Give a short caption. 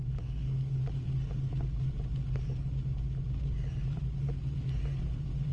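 Steady low rumble of wind buffeting a bike-mounted action camera's microphone, mixed with the knobby mountain bike tyres rolling over dirt trail and grass.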